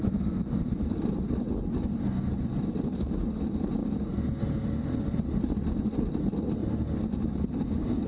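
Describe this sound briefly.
Can-Am Maverick X3 side-by-side's turbocharged three-cylinder engine running under way, heard from inside the open cab, its pitch rising and falling again and again with the throttle. Underneath is a steady low rumble of tyres and chassis over a dirt trail.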